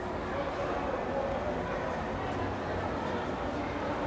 Bree Street Taxi Rank, Newtown, Johannesburg, South Africa - Everyone's broadcasting...
A stroll through Bree street taxi rank… I often travel from here… this day, I came for listening… everyone’s “broadcasting” here… I drift across the ground floor level … between parking combies, waiting and lingering people … along the small stalls of the traders… then half a floor up through the “arcade” along the market stalls…
(mini-disk recording)